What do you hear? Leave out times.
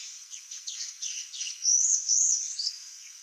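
Songbirds chirping.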